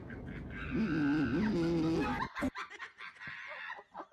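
A husky gives a drawn-out, wavering howl-like vocalisation about a second in, lasting just over a second. It is followed by a sharp knock and a run of quick, faint clicks.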